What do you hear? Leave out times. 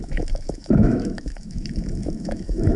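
Underwater water noise around a spearfisher's camera: bubbling and gurgling with scattered sharp knocks as the speared fish is handled on the spear shaft.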